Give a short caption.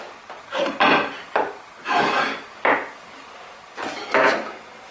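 A steel try square sliding and tapping along the edge of a wooden board as it is checked for square, and the board being handled. The sound is a series of short scraping strokes on wood.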